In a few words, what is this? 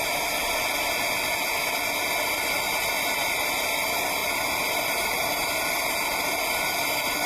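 heat gun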